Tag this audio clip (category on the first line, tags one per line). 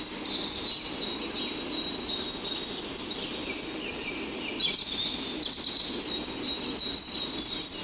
Soundscapes > Nature
sound-installation
field-recording